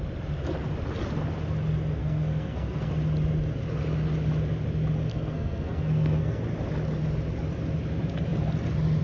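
A steady low engine drone, most likely a boat motor, running under a wash of wind and water noise.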